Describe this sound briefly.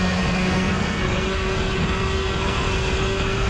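A racing kart's engine heard from onboard at full race pace, its pitch climbing and falling over and over as it accelerates and eases off.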